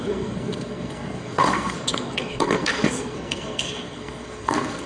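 Tennis rally on a hard court: sharp pops of the ball struck by rackets and bouncing, about a second or two apart, with short high shoe squeaks between the shots.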